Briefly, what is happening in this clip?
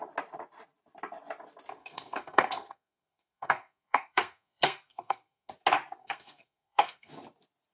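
Salvaged 18650 lithium-ion cells clicking and clattering against one another as they are picked from a heap and set down in rows on a cutting mat. The knocks come in quick, irregular clusters.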